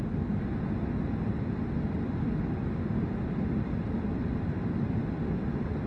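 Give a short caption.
Steady noise of a Boeing 737-800's CFM56 jet engines and rushing airflow, heard inside the passenger cabin during the descent to land with flaps extended.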